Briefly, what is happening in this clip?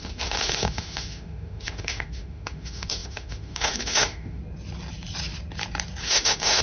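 A paper tea-bag sachet being torn open in a few quick rips, with crinkling and rustling of the paper envelope and the tea bag as it is handled.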